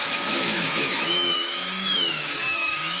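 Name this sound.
mallet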